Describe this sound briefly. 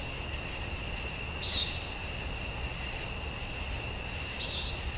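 Outdoor nature ambience: a steady high insect drone.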